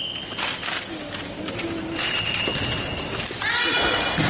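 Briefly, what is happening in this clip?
A volleyball is struck and bounces again and again on a wooden gym floor. Children's voices shout in the large hall, and several short high squeaks are heard.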